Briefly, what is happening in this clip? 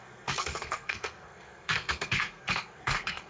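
Typing on a computer keyboard: irregular runs of quick key clicks.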